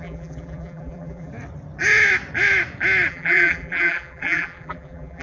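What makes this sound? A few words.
duck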